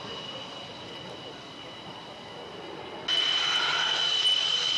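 MiG-29's twin Klimov RD-33 turbofan engines running at low power, a steady high-pitched turbine whine over a rushing noise. About three seconds in the sound jumps suddenly louder and brighter as the jet taxis close by.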